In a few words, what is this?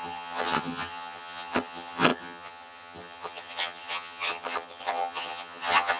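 electric bell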